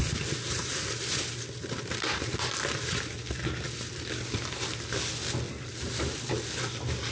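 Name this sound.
plastic packaging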